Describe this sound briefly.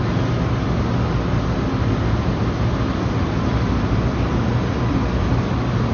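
Steady outdoor street background: a low, even rumble of distant traffic.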